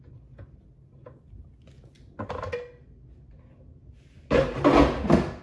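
Handling noises: a short scraping clunk about two and a half seconds in, then a louder clattering rustle near the end.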